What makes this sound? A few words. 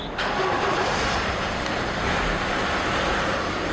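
van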